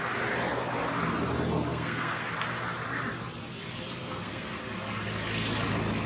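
A steady engine drone with a low hum, swelling louder about one and a half seconds in, easing, then swelling again near the end.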